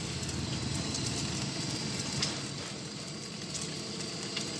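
Steady roar of a gas burner under a wok frying an egg, with a few light clicks.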